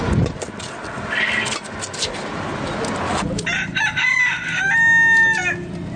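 A rooster crowing: one long crow about two seconds long, starting a little past halfway through.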